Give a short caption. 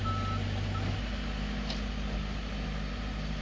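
Heavy earthmoving machinery running on diesel engines.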